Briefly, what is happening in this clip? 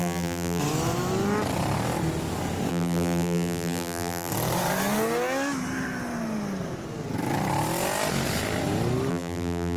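Motorcycle engine revving up and falling back again and again, in short bursts of throttle between braking for tight turns around cones.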